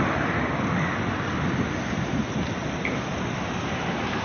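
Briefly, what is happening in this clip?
Road traffic on a wide city street: cars passing in a steady wash of engine and tyre noise.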